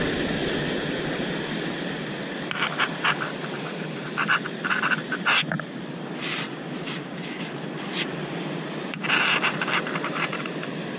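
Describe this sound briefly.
Steady sea surf and wind hiss.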